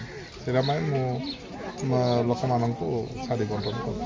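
A man speaking in Odia in a steady interview voice, with short pauses between phrases.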